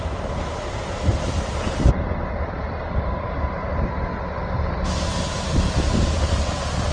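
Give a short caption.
Freightliner Columbia semi truck with its 12.7-litre Detroit Diesel Series 60 engine, driving on a road test after repair. A steady engine and road rumble, with frequent knocks and rattles.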